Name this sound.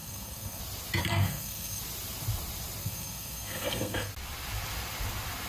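kitchen utensils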